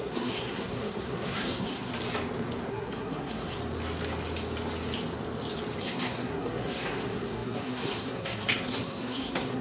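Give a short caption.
Tap water running steadily into a washbasin, splashing over a lathered head of hair as it is rinsed.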